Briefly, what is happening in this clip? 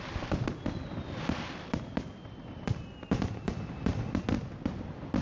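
Aerial fireworks going off.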